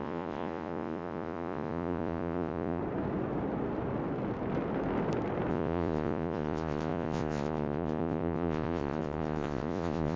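Falcon 9 first stage's nine Merlin engines firing during ascent: a steady deep rumble, with a faint crackle in the middle of the stretch.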